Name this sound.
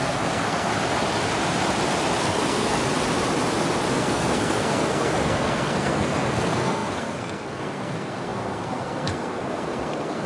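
river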